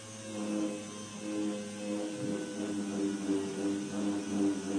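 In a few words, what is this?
air sander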